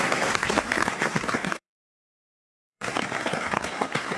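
Spectators applauding: dense clapping that cuts out to complete silence for about a second, about two seconds in, then resumes.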